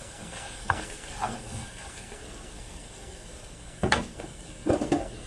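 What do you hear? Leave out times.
A garlic, tomato and onion sauce frying in a small pan.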